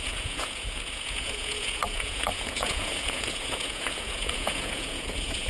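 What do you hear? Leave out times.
Mountain bike riding down a dry, rocky dirt trail, heard from a camera on the bike or rider. Wind rumbles on the microphone over tyre noise.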